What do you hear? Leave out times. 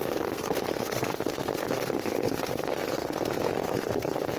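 Rain and hail falling on an open umbrella overhead: a dense, steady rattle of small hits that does not let up.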